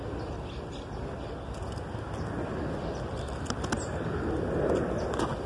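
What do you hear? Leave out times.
Outdoor background noise.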